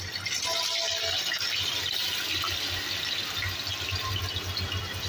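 Raw potato sticks going into hot oil in a frying pan, the oil sizzling and crackling around them. The sizzle starts just after the beginning, swells about half a second in, and surges again near the end.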